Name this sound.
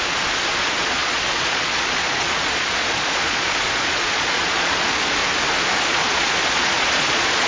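rain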